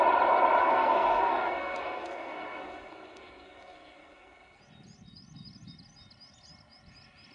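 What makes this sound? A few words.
freight train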